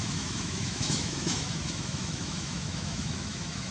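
Steady low rumble of engine traffic, with a few short sharp clicks about a second and a half to one and a half seconds in.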